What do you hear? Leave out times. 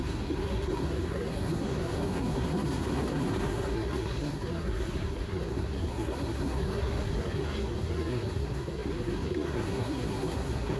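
Freight train of covered hopper cars rolling past close by at speed: steel wheels running on the rails in a steady, loud noise.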